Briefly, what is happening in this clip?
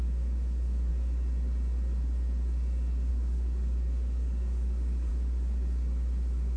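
A steady low hum that does not change, with a faint hiss above it.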